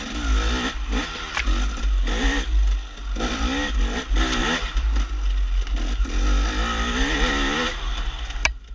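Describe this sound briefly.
KTM dirt bike engine revving up and down over and over, its pitch rising and falling with the throttle.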